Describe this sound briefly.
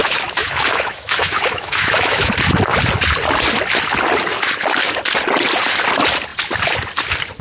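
Small lake waves lapping and sloshing irregularly against a pebble shore.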